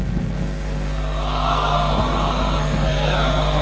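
Steady electrical mains hum from a public-address system, with a wash of higher noise swelling about a second in and fading near the end.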